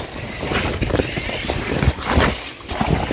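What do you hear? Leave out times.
Irregular bumps, scrapes and canvas rustling as a pop-top camper's pull-out bed is slid out.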